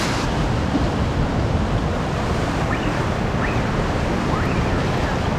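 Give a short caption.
Steady wash of ocean waves and surf against the sea cliff below, with wind rumbling on the microphone.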